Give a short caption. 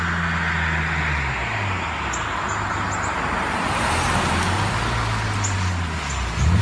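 1986 BMW 535i (E28) straight-six exhaust through a Supersprint muffler with the resonator deleted, as the car drives up.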